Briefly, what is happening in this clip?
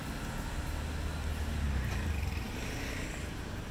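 City street traffic.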